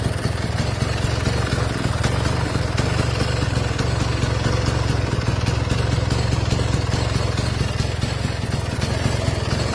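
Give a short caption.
Freshly overhauled vintage Vespa two-stroke single-cylinder engine running steadily.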